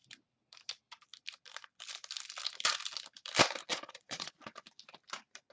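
Trading cards being handled by hand: a run of light clicks and crinkly rustling, densest in the middle, with one sharper knock a little before three and a half seconds in.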